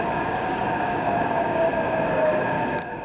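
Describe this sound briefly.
Taipei Metro C381 train running through a tunnel, heard inside the car: steady running noise with the traction motors' whine in several pitches, one tone sliding slightly lower.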